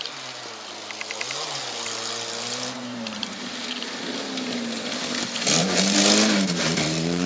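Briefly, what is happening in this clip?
Small hatchback car's engine revving as it drives across a snowy field, growing louder as it approaches.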